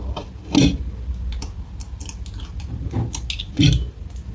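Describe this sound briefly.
Small hand tools handled on a tabletop: a foil-wrapped lock impression tool and a snap-off craft knife.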